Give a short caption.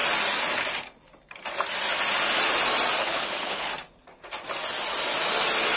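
Carriage of a punchcard knitting machine pushed back and forth across the needle bed, knitting rows.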